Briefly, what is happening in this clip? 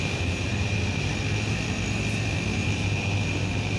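Steady low mechanical hum with a constant high-pitched whine over an even background noise, unchanging throughout, with no distinct events.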